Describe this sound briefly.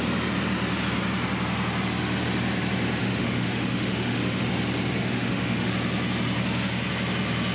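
Light propeller aircraft's engine running steadily.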